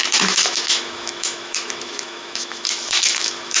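Thick foil tea sachet crinkling and crackling as it is handled and turned over in the hands: irregular sharp crinkles, with a cluster near the start and another about three seconds in.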